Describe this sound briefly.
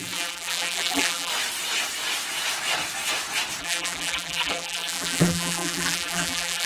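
Hand wet-sanding of primer on a car body panel with 600-grit sandpaper on a block, rubbed in circles: a steady scratchy hiss of abrasive paper over the wet surface, with a few soft knocks scattered through.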